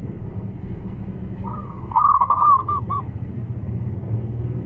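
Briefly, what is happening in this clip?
Zebra dove (perkutut) cooing.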